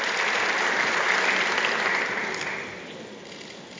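Audience applause that holds steady for about two and a half seconds, then fades away.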